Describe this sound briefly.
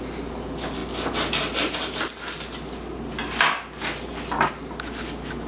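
Kitchen knife cutting an onion on a plastic cutting board.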